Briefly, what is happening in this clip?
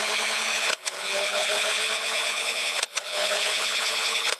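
Nerf Ultra One blaster's motor-driven flywheels whirring steadily.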